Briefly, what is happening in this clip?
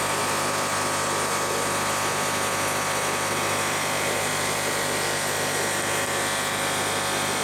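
Aquarium air pump running with a steady electric hum and buzz.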